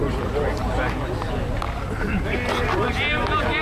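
Indistinct chatter and calls from players and spectators around a baseball field, with no clear words, getting louder near the end.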